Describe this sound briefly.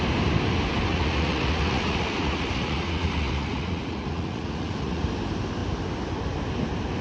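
Ocean surf breaking and washing in around a wader.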